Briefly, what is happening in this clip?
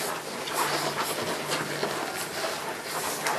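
Litter of Dalmatian puppies suckling from their mother, a busy run of small wet smacks and clicks.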